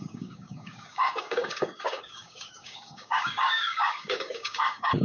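Backyard animals calling: a short pitched call about a second in, then a cluster of short calls in the second half, over faint rustling and clicks of foam being handled.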